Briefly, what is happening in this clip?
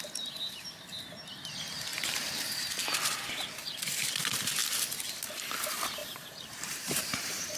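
Small knife cutting and trimming an olive scion and hands working the grafted stump: irregular short clicks and scraping rustles.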